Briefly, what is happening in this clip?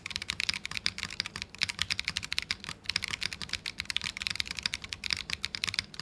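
Continuous fast typing on a Qwertykeys QK80 custom mechanical keyboard, FR4 plate with no foam, Akko CS Wine White tactile switches and PBT cherry-profile keycaps: a dense, even stream of keystrokes. In this foamless build some resonant, metallic ping comes from the case.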